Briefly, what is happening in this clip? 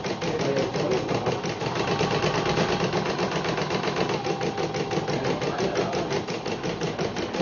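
CNY portable computerized embroidery machine stitching a design, its needle bar making a rapid, even clatter of stitches. The covers are off, so the mechanism is exposed.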